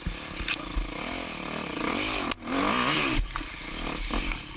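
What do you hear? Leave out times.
Dirt bike engine revving close by, its pitch rising and falling.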